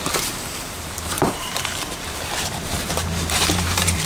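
Brown packing paper rustling and crinkling as hands unwrap a small glass, with one sharp tap about one and a half seconds in.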